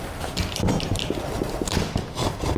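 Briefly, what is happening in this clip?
A cardboard shipping box being cut open with scissors: blades clicking and snipping, the tape being slit, and the cardboard scraping and rustling as it is handled.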